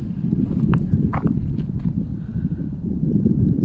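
Footsteps on a dirt trail over a low, rough rumble of wind on the microphone, with a couple of sharper clicks about a second in.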